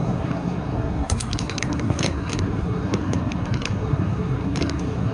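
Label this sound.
plastic bag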